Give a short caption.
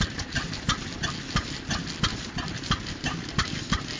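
Otori 3 hp single-cylinder hopper-cooled stationary engine of around 1940, running steadily with a fast, even beat of sharp strokes over a low hum.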